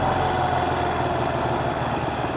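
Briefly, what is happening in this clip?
Motorcycle engine heard through a microphone mounted under the seat, running and revving as the bike rides.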